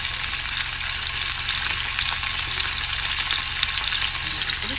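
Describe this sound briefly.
Chicken pieces sizzling steadily in olive oil in a nonstick frying pan, with a few light knocks of metal tongs against the pan as the pieces are turned.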